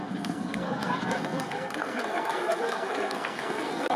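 Theatre audience laughing and chattering, with scattered sharp knocks from barefoot actors running and scuffling on the stage.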